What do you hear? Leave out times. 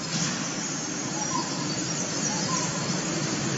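Forest ambience: a dense, steady chatter of high-pitched chirps from birds or insects.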